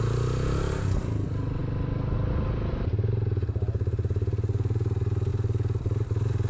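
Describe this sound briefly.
Motorcycle engine running while the bike is ridden along a dirt lane.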